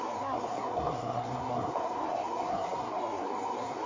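Whiteboard duster rubbing back and forth across a whiteboard, a steady scrubbing over a constant background hum, with a couple of faint soft knocks.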